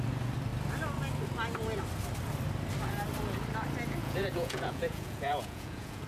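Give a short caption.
People talking at a busy street stall over a steady low rumble of passing traffic.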